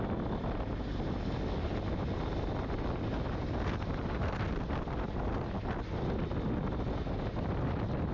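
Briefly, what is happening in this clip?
Steady wind noise buffeting the microphone of a camera on a BMW F700GS motorcycle moving at road speed, with the bike's running sound mixed in underneath.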